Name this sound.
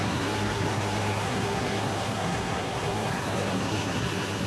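combine harvester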